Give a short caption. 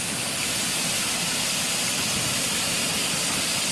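Steady rush of muddy floodwater pouring down into an erosion gully.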